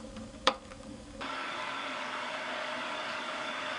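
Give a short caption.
Kitchen handling sounds: scattered knocks and clicks of a metal kettle, a wooden mug and a portable gas camping stove being handled.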